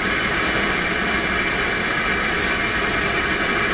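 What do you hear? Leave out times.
Steady hiss of shortwave static from the PYE 39HC valve receiver's loudspeaker.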